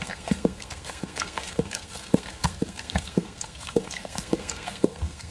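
Dog mouthing and licking: faint, quick wet clicks of its tongue and lips, about two a second.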